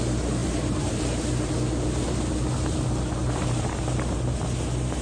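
A small speedboat's engine running steadily at cruising speed, a constant low hum, with wind buffeting the microphone.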